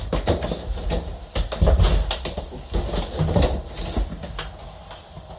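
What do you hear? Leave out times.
A person clambering in through an open window: scuffing, knocking and rustling against the sill and frame.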